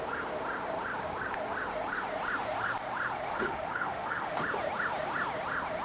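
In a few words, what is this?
siren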